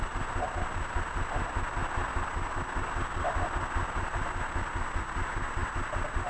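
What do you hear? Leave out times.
Steady outdoor background noise of distant road traffic, with an irregular low rumble underneath and a few faint, brief sounds.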